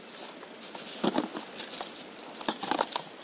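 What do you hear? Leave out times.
A clear plastic bag crinkling and rustling as it is handled, with scattered sharp clicks and knocks from gear being moved.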